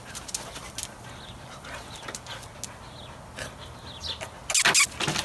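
Two dogs sniffing each other, with faint snuffles and small clicks, then two short, loud, breathy huffs close together about four and a half seconds in, followed by a softer one.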